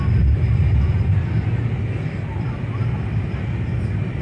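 Low steady rumble of engine and road noise heard from inside a moving bus on the highway, heavier for the first second or so.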